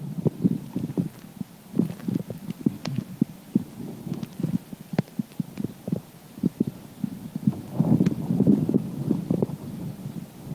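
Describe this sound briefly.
Wind gusting against a phone's microphone.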